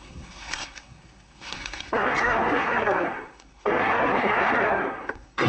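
Light rustling and knocks of hay, then two long breathy blasts about a second and a half each. Near the end a horse breaks into a loud whinny.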